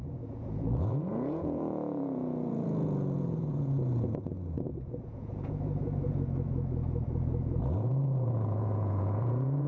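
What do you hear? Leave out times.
Chevrolet Camaro SS 6.2-litre V8 heard through a stainless axle-back exhaust with no mufflers.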